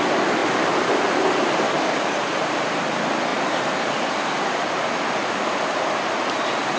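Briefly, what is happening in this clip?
Steady background rush of outdoor traffic and flowing water.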